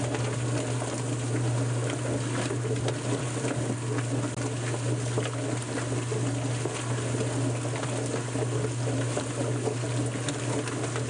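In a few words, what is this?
chicken plucker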